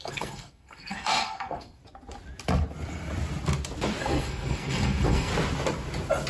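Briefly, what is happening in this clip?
Pills being pressed out of a foil blister pack: a few sharp crackling clicks.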